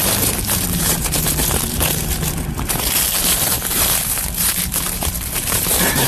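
Close, steady crinkling and rustling handling noise with many small knocks, from a hand working the phone close to its microphone and paper food wrapping being handled.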